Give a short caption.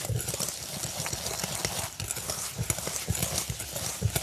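Metal wire whisk beating an egg yolk into granular erythritol in a glass bowl. The wires make a rapid, gritty scraping and clicking against the glass.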